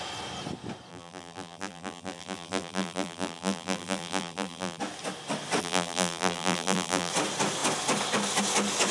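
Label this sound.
steam train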